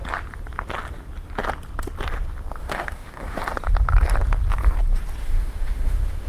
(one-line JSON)
{"title": "Espace culturel Assens, Baumpflege", "date": "2011-10-02 15:11:00", "description": "französiche Gartenpflege im Welschland, Assens Espace culturel", "latitude": "46.61", "longitude": "6.63", "altitude": "646", "timezone": "Europe/Zurich"}